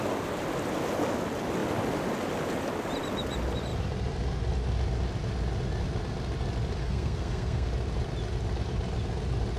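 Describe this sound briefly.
Rushing surf and wind noise.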